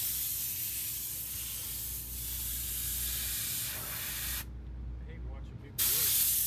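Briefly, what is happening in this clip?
Pressurized spray hissing in long bursts over a race car's engine.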